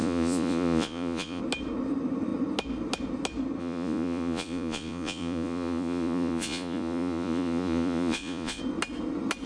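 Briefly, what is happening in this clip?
Hand hammer striking red-hot steel on an anvil.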